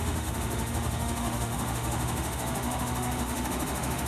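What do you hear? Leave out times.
Sicare SVH-4 helicopter trainer's rotor turning steadily, a low hum with a rapid, even blade chop.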